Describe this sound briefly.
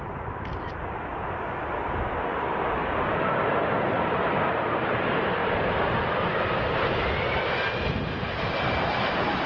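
Airbus A380-841's four Rolls-Royce Trent 970 turbofans on final approach, a jet engine noise that swells as the airliner passes close by.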